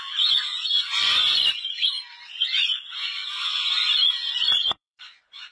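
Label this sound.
lorikeet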